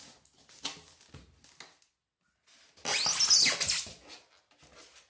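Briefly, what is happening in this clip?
Cardboard packaging handled by hand as the box is opened: rustling and scuffing of the flaps.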